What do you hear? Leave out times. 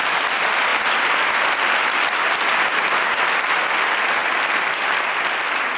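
A large theatre audience applauding a joke.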